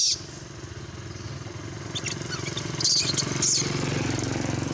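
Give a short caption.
An engine idling steadily as a low hum, with several short, shrill squeaks over it.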